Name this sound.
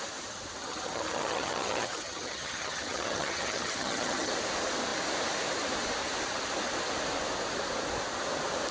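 wind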